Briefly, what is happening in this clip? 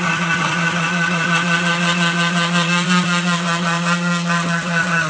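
Dremel Stylo Plus rotary engraving pen running with a steady high whine while its bit cuts lines into a wooden board. The tone wavers as the bit bites into the wood.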